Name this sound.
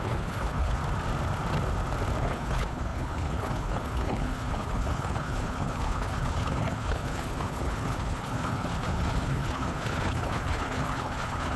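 car interior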